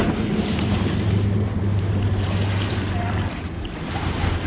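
Steady low motor-like drone under wind noise on the microphone; the drone drops away about three and a half seconds in.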